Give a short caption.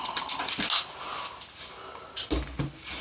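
Clicks and rattles of wire leads and terminal connectors being handled on a workbench.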